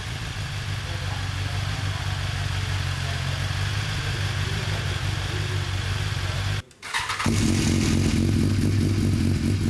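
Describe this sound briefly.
BMW S1000RR inline-four idling on its stock exhaust.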